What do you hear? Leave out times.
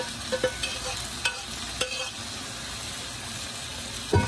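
Green beans and onions sizzling steadily in a frying pan.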